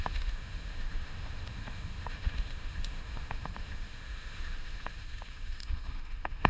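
Mountain bike riding fast down a rough dirt trail: a steady low rumble of wind buffeting the microphone and tyres on the ground, with frequent sharp clicks and rattles from the bike over bumps, a few louder ones near the end.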